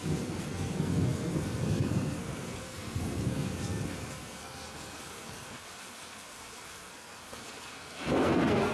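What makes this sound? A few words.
thunder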